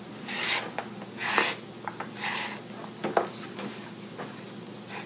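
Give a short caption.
Rawhide lace being drawn through the finger holes of a leather baseball glove, with a lacing needle.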